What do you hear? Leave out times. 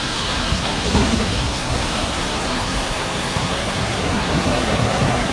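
River waterfall pouring over a rock ledge onto the beach, together with ocean surf washing in: a loud, steady rushing of water.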